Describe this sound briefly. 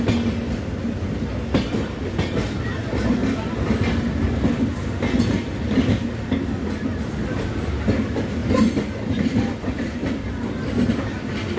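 Passenger train running noise heard from an open coach window: steady rumble of wheels on the rails with irregular clattering knocks, as another express runs on the parallel track.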